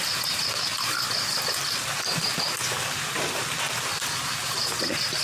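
An insect trilling in a pulsing high buzz that stops about halfway through and starts again near the end, with a few sharp knocks of a knife on a wooden cutting board as grilled pork is sliced, the loudest about three and a half seconds in.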